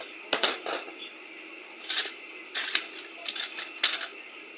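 Small objects clattering and rustling in a wooden chest of drawers being rummaged through by hand: a handful of short sharp clicks and knocks, over a steady background hum.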